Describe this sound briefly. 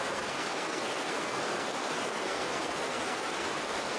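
Shallow rocky stream running below, a steady, even rush of water.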